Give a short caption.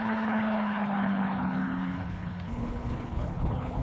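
Škoda 130 LR racing car's four-cylinder engine running hard around the circuit, swelling louder and fading as it passes.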